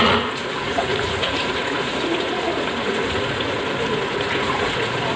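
Diced pattypan squash, onion and tomato sizzling steadily in an open aluminium pressure cooker on the stove, after a short knock right at the start.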